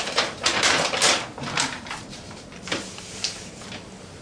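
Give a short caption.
A sheet of paper rustling and crinkling as it is handled against a whiteboard.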